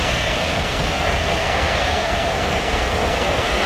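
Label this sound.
high-speed train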